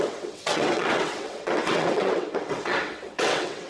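Hockey shots with an Easton V9E composite stick: about five sharp cracks, roughly one a second, as the blade strikes pucks off a plastic shooting surface and the pucks hit the backstop. Each crack has a short ringing tail.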